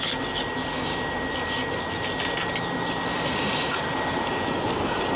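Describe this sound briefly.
A knife cutting through a tuna head on a wooden cutting board gives scattered sharp clicks and knocks over a steady background hum with a thin high whine.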